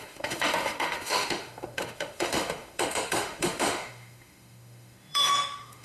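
Metal measuring cup knocking against a plastic food processor bowl while confectioners' sugar is tipped in, a quick irregular run of knocks for about four seconds. Near the end comes one sharp metallic clank that rings briefly.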